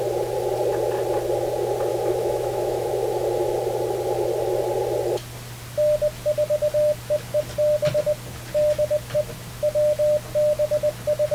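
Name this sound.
Morse code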